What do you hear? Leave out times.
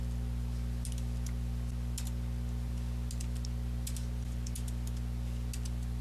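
Computer keyboard keystrokes, sparse and irregular, over a steady low hum.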